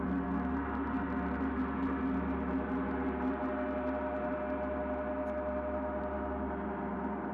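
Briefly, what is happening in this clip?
A 32-inch Paiste gong played continuously with a pair of soft mallets swept in half circles across its face, building into a sustained swelling wash of tone.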